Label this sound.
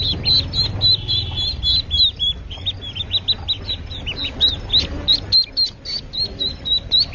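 duckling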